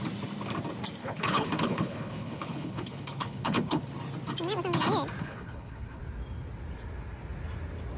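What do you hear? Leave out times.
Metal clinks and clanks, short and irregular, as a pipe wrench and the loosened nut are worked off a trailer hitch ball.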